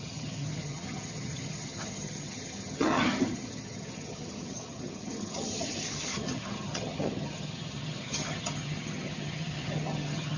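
Raw chicken pieces sizzling in hot masala in a kadai while being stirred, with a metal spatula scraping and clattering against the pan; the loudest scrape comes about three seconds in, with a few sharp knocks later on.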